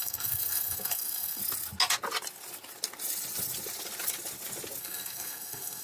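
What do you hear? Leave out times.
Hardwood ramp strips being picked up and set down on a table saw top.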